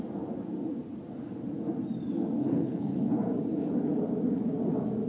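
Steady insect chorus, a constant high-pitched drone, over a low steady outdoor noise.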